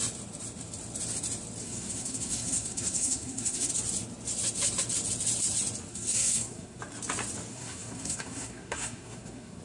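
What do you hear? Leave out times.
Seasoning shaken from a plastic spice shaker onto cow skin in a pot.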